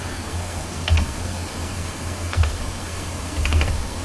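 A few scattered keystrokes on a computer keyboard, in small clusters about a second apart, over a low steady hum.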